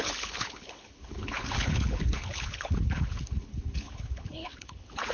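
Muddy pond water splashing and sloshing as people wade through it knee-deep, with heavy low thuds and rumbles from the water about one and a half to three and a half seconds in.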